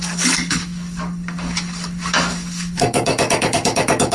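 A steady hum with faint scraping and handling noises, then a sharp click about three seconds in, followed by a fast, even mechanical pulsing of about eight beats a second from a shop machine.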